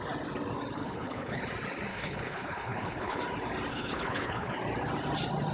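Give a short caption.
Street traffic noise with vehicle engines running.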